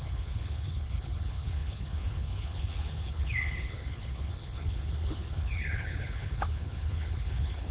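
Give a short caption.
Forest ambience.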